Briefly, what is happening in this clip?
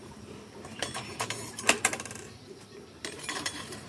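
Pieces of charcoal being set down on the metal lid of the cake pan to give heat from above, a string of irregular metallic clinks and knocks.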